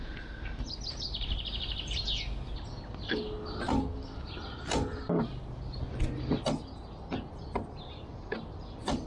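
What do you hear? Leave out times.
Grease gun being worked on the grease nipples of the sawmill's shaft bearings: scattered clicks and knocks of metal on metal, with a few short squeaks.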